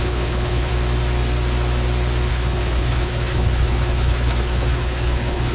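Steady low electrical hum under a faint hiss, with nothing else happening.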